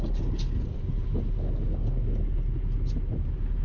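Fishing boat's engine idling, a steady low hum, with a few faint short ticks about two to three seconds in.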